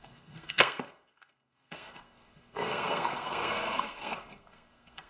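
A staple gun fires once into carpet over a wooden board: a single sharp snap about half a second in. After a cut comes about a second and a half of scratchy rubbing as carpet is worked by hand against the board.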